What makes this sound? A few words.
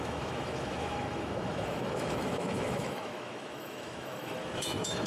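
crossing bell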